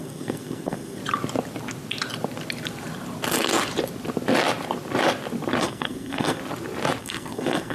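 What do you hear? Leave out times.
Close-miked bites into a fresh cucumber slice.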